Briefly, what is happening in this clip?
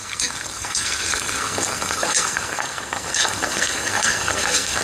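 Chopped onions with tomato and pepper paste sizzling in hot oil in a metal pan while a spoon stirs them. Sharp clicks from the spoon scraping and tapping the pan come at irregular intervals over the steady sizzle.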